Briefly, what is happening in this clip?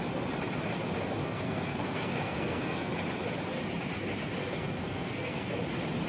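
Long container freight train passing steadily: a continuous rumble of its wagons' wheels on the track.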